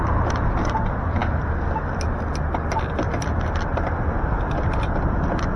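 Steady low rumble of wind and road noise from a moving e-bike, with a scatter of light, irregular clicks and ticks.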